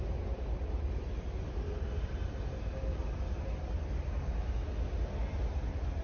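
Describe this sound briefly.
G8 diesel-electric locomotive approaching down the line, a low engine rumble growing steadily louder.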